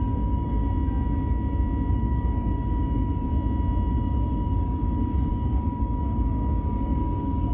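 Airbus A321neo's turbofan engines heard inside the cabin while the jet climbs through cloud after takeoff. A steady, heavy rumble carries a constant high-pitched whine.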